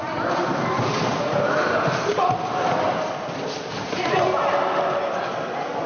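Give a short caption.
Boxing training in a large hall.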